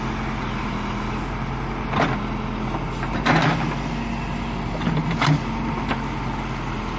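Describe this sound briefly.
Case backhoe loader's diesel engine running steadily while the backhoe arm works brush out of a ditch.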